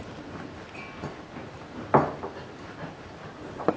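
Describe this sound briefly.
Hands tossing a dressed herb salad in a stainless steel bowl: faint rustling of the leaves with a few small clicks, and two sharp taps against the bowl.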